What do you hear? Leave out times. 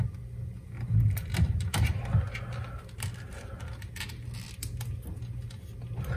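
Scattered small clicks and light knocks of hands working a new electrical plug and connector into place, over a low steady hum.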